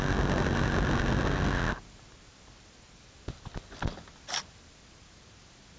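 A steady engine-like hum with several even tones stops abruptly about two seconds in. Then near silence, broken by a few light clicks, a sharp knock just after four seconds and a short scrape, as the model plane carrying the camera is handled on the ridged plastic liner of a pickup bed.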